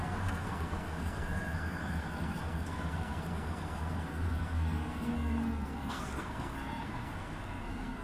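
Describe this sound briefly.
Scania OmniLink city bus running, heard from inside.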